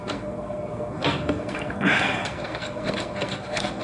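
Handling noise from a pyrography (wood-burning) machine: a sharp click about a second in and a short scrape about two seconds in, with a few faint ticks, as a burner pen's plug is fitted into the unit's front socket and the box is handled.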